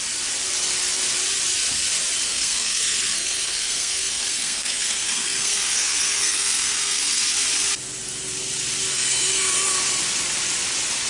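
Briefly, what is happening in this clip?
Kato 500 Series Shinkansen N-scale model train running on its track: a steady, hissing running noise that the owner finds too loud.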